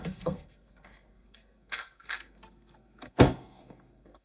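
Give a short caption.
Knocks and clunks of a cassette deck's sheet-metal chassis being turned and handled on a metal workbench.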